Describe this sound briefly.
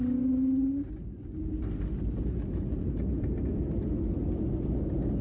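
Jet airliner cabin noise on the landing roll along a wet runway: a loud, steady rumble of engines and wheels.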